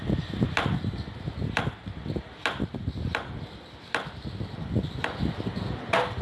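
A Chinese cleaver slicing a carrot into rounds on a cutting board. Each stroke ends in a sharp knock of the blade on the board, about seven of them at roughly one a second, over a low, uneven background rumble.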